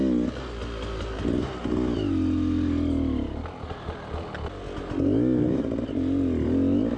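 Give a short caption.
Enduro motorcycle engine revving up and down as it is ridden off-road, the throttle opened and closed again and again.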